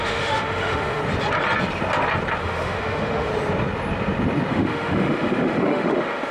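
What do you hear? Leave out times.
ACE DIGMAX backhoe loader's diesel engine running steadily under load as the backhoe arm digs, with sharp clanks and knocks from the bucket and linkage at intervals.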